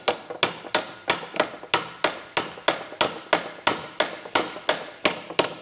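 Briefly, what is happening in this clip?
Bearing outer track being tapped into the Sunbeam 1000HP's gearbox casing with a hammer.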